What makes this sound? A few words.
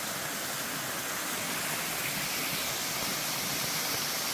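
waterfall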